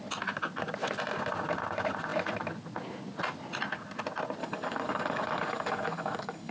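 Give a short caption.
Irregular light clicks, taps and scraping of hands handling plastic parts and ribbon cables while fitting a speaker enclosure back into the Saregama Carvaan's plastic case.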